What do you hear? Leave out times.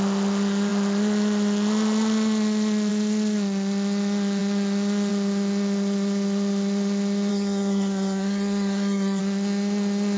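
TBS Discovery quadcopter's four brushless motors and propellers running, heard from the GoPro on board: a steady hum whose pitch shifts slightly as the throttle changes.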